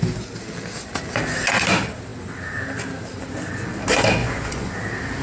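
A plastic plate and cake tin knocking together as a steamed cake is flipped out of its tin onto the plate. There are a few small clicks, a sharp clatter about one and a half seconds in, and another about four seconds in.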